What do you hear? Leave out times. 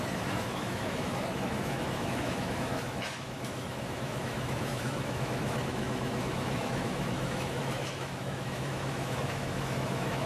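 Candy production machinery running steadily: a continuous mechanical whir over a steady low hum from the conveyors and the die forming rollers.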